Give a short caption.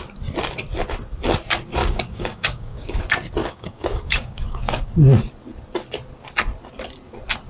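A person chewing crispy fried daing (dried salted fish) with many small, crisp crunches.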